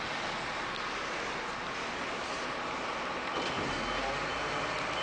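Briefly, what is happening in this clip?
DAF CF refuse truck's diesel engine running steadily, with a warning beeper sounding an even repeating high beep.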